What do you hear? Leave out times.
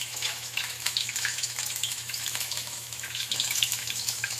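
Chicken necks deep-frying in hot oil in a steel wok, crackling and sizzling steadily, while a metal turner stirs and turns the pieces.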